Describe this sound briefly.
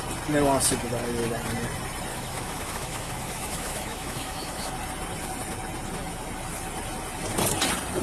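Steady noise of vehicles idling at a roadside traffic stop.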